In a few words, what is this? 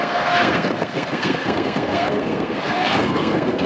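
drift car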